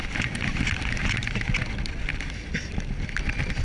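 Bobsled coaster car running down its open trough track in the rain: a steady low rumble from the wheels, with dense, irregular crackling and rattling over it.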